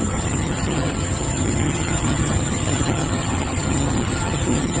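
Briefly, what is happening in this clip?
Steady rumble and road noise of a moving open-sided studio tour tram, heard from aboard.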